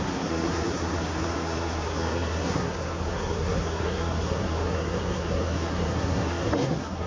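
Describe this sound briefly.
Hydramac 2650D skid steer's four-cylinder diesel engine running steadily as the machine drives and turns.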